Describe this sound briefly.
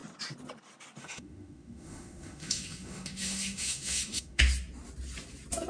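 Rubbing and handling sounds of someone getting ready.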